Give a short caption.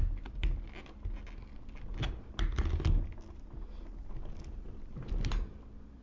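Heated steel knife blade scraping and clicking against a baitcasting reel, irregular sharp taps over a low rumble.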